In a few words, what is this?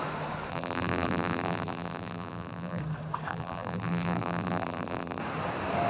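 ocean waves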